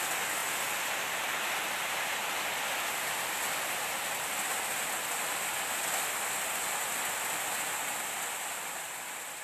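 Steady rain falling, an even hiss that begins to fade out near the end.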